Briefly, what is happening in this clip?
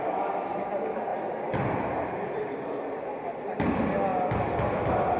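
Basketball bouncing on a hardwood court in a large, echoing sports hall, with players' voices and calls heard throughout.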